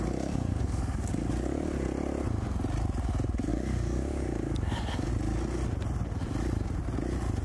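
2017 KTM 450 XC-F dirt bike's single-cylinder four-stroke engine running under way on a trail, its revs rising and falling several times as the throttle is worked. Light clatter comes from the bike over the rough ground.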